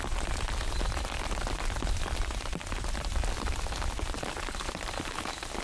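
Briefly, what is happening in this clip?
Steady rain falling on an open umbrella held overhead: a dense, even patter of individual drops hitting the canopy, with a faint low rumble underneath.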